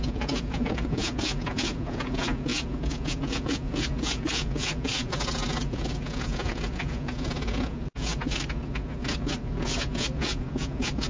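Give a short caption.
A hand scraper scraping dried, crusted grime off a kitchen countertop in quick, repeated strokes.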